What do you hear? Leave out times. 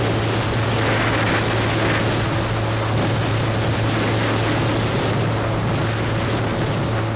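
Suzuki Hayabusa's inline-four engine running at a steady cruise, buried in heavy wind buffeting on the camera microphone.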